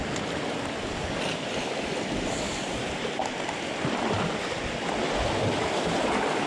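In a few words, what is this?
wind and sea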